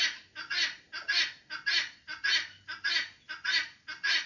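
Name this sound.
guineafowl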